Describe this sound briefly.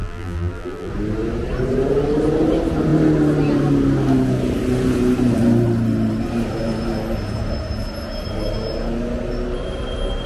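Busy road traffic with a double-decker bus passing close.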